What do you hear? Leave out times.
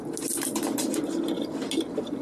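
Scattered light clicks and clinks of metal and plastic parts as a delta 3D printer's printhead is fitted to its carbon-fibre arms, over a steady hum.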